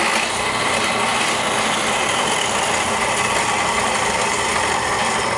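Metal-cutting band saw running steadily, its blade cutting through a metal tube under hand feed. The sound steps up right at the start and holds even throughout.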